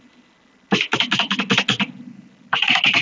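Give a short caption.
Typing on a computer keyboard in short bursts.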